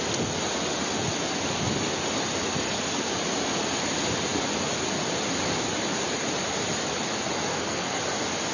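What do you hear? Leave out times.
Tall waterfall and its rocky stream rushing, a loud steady even roar of falling water.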